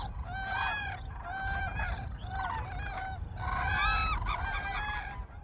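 A group of common cranes calling: repeated trumpeting calls from several birds, overlapping one another, dying away near the end.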